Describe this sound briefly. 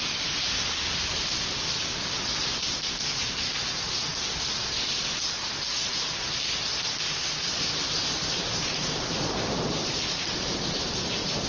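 Heavy rain pouring steadily onto wet pavement during a thunderstorm.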